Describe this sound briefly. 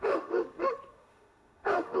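A dog barking repeatedly: about eight short, sharp barks in an uneven run.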